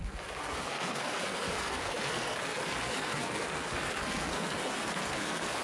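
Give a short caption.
Shallow mountain stream running over rocks and gravel.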